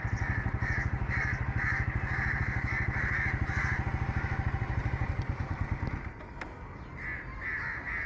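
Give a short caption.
Crows cawing in three bouts of rapid, repeated caws.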